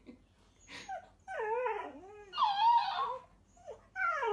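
Alaskan Malamute 'talking', making long, wavering, whiny calls that bend up and down in pitch. Two come about one and a half seconds in, and a third starts near the end.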